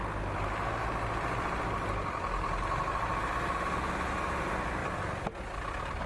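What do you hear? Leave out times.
GAZ-66 off-road truck's engine running steadily under load as the truck crawls over rough ground.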